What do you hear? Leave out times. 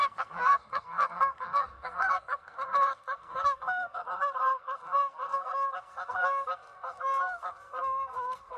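Canada geese honking over and over as they take off and fly.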